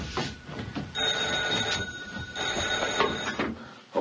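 Old wall-mounted telephone's bell ringing in bursts of about a second, with short gaps between.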